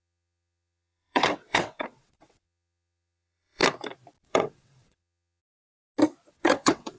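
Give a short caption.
Large Duplo-style plastic building blocks and marble-run track pieces being set down and pressed together.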